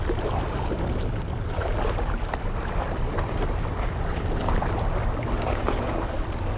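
Wind buffeting the microphone over the wash of sea waves against rocks: a steady rushing noise. A low steady hum joins in near the end.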